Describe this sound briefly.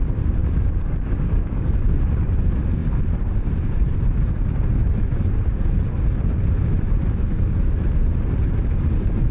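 Kymco Xciting 500 maxiscooter riding at speed: a loud, steady rush of wind on the microphone with engine and road noise beneath it.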